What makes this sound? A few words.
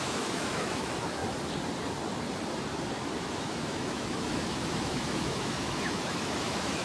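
ocean waves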